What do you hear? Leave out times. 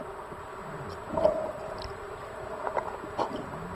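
Underwater sound picked up by a camera held in the water.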